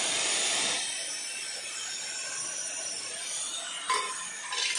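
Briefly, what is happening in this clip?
Desktop automatic bagging machine working.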